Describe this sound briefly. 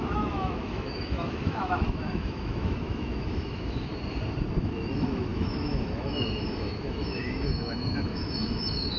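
Indian Railways passenger coaches of the Aronai Express rolling past close by: a steady, loud rumble of wheels on rail.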